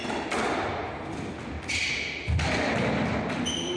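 Squash rally: the ball struck by rackets and smacking off the court walls in a run of sharp, echoing hits, with the heaviest thud a little past halfway. Athletic shoes squeak briefly on the hardwood floor twice.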